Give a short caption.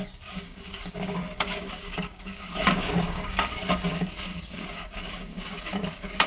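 Chicken curry cooking in a large pot, sizzling as it is stirred, with scraping and sharp knocks of the stirring spoon against the pot.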